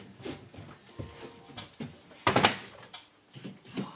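Scattered knocks and clatter from handling a sheet-steel ceiling panel, with a louder cluster of sharp knocks about two and a half seconds in.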